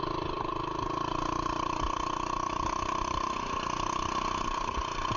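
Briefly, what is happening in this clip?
A mini bike's governor-removed single-cylinder four-stroke engine running under way off-road.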